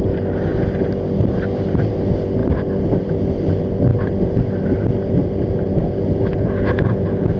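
Outboard motor of a fishing boat running steadily underway, a low drone under the rush of water and wind on the microphone, with a few light knocks scattered through.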